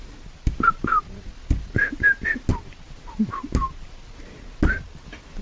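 A person whistling by mouth in short, separate notes, a few of them higher about one and a half seconds in, with occasional soft thumps between the notes. The loudest thump comes about four and a half seconds in.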